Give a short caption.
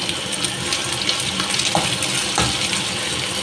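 Egg and leafy vegetables frying in oil in a nonstick pan, with a steady sizzle.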